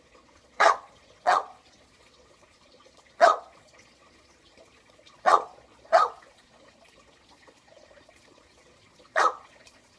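Staffordshire Bull Terrier barking: six loud, short barks, two of them in quick pairs about half a second apart, with pauses of a few seconds between.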